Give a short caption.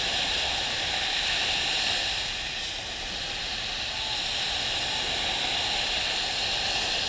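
Gentle surf washing up on a sandy beach.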